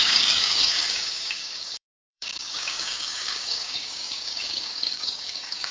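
Hot oil sizzling as stuffed brinjals are laid into the pan to fry. The frying is loudest in the first second as they go in, cuts out briefly about two seconds in, then carries on steadily.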